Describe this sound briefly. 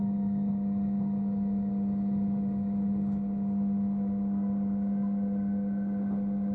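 Class 319 electric multiple unit heard from inside the passenger saloon while running. A strong steady low hum sits under several fainter whining tones that climb slowly in pitch as the train gathers speed, over a continuous rumble from the running gear on the track.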